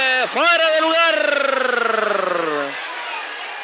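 A male football commentator's excited call: a few quick words, then one long drawn-out word that falls in pitch, followed by a moment of quieter background noise.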